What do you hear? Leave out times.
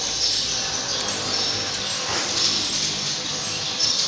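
Outdoor ambience: birds chirping over a steady high-pitched hiss.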